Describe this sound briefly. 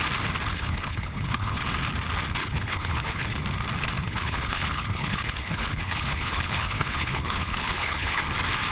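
Loud, steady rush of freefall wind buffeting the helmet camera's microphone, with no break throughout.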